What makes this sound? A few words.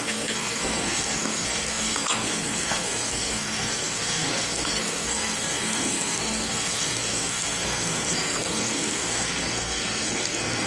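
bird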